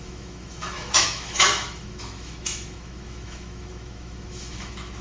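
Steady low electrical hum of equipment, with two brief sharp noises a little over a second in, close together, and a fainter one near three seconds.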